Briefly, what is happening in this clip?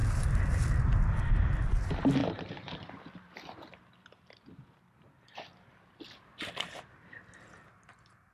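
Dry pine needles and twigs crackling and snapping in irregular crunches as a hand digs a porcini (king bolete) out of the forest litter.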